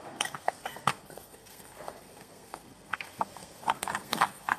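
A rolling pin working dough across a floured worktop: irregular small clicks and knocks as the pin rolls and bumps on the surface, bunched about half a second in and again from about three to four and a half seconds in.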